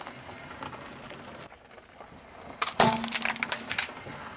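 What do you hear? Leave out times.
A car tyre rolls over and crushes small plastic objects on asphalt.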